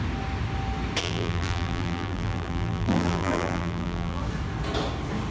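Kitchen room noise: a steady low hum with a few sharp knocks and clatters, the loudest about three seconds in.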